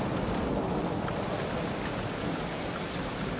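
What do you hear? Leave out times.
Rain falling with rolling thunder.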